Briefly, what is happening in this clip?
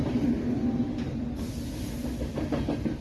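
Double-stack container freight train rolling past close by: a steady, loud rumble and clatter of steel wheels on rail, with a few faint brief wheel squeals.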